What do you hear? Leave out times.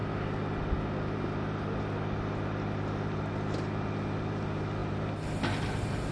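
F-16 fighter jet engines idling, a steady rumble with a constant low hum.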